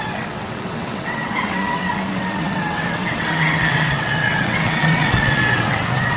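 Rooster crowing in long, drawn-out calls over a steady low background hum.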